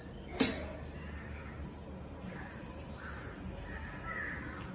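A single sharp metallic clink about half a second in: a steel spoon set down against a small steel bowl, ringing briefly.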